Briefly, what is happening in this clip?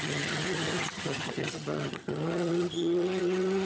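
Rally cars passing at speed, one after another, their engines revving hard. Repeated rising climbs in pitch are cut short by quick gear changes and drop away as each car goes by.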